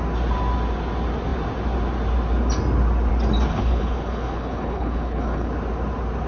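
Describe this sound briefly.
Tokyu new 5000 series electric train running, heard from inside the driver's cab: a steady low rumble of wheels on rail and running gear, with a few faint clicks along the way.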